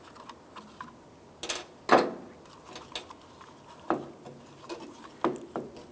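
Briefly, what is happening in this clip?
Irregular light clicks and knocks of plastic and metal parts as a Toyota Tundra tailgate handle and its lock cylinder and spring retainer clip are worked loose by hand.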